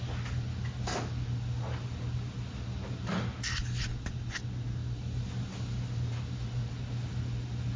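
Steady low hum with a handful of sharp clicks and taps between about three and four seconds in, from the camera being handled close to the microphone, and a softer click about half a second in.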